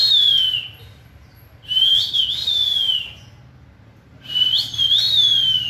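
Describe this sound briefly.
White-rumped shama singing: a few sharp clicks.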